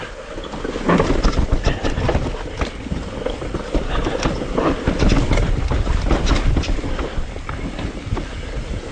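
Mountain bike riding fast down a rough dirt and rock trail: tyres crunching over the ground and the bike rattling and clattering over bumps, under a steady low rumble of wind on the microphone. It grows louder about a second in, and again near the end.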